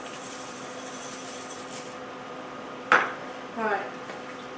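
Dry instant rice pouring from a measuring cup into a pot of simmering chili with a soft hiss, then the cup knocked once sharply against the pot's rim just past two and a half seconds in. A faint steady hum runs underneath.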